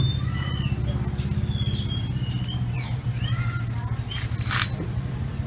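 Small birds chirping in many short, high calls over a steady low engine hum.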